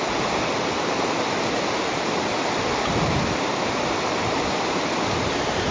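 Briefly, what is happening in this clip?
Waterfall water rushing and splashing, a steady hiss.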